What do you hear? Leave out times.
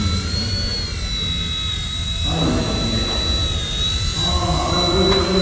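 Eachine E129 RC helicopter flying: a high-pitched motor and rotor whine that rises and dips in pitch as the throttle changes.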